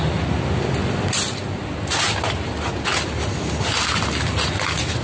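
Footsteps crunching on dry fallen leaves over a concrete walkway, about one step a second, starting about a second in.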